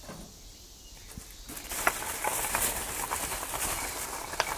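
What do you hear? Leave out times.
A plastic bag rustling on and off while pieces of scrap lumber are laid on a metal grill grate, with scattered wooden clacks and knocks as the sticks are stacked.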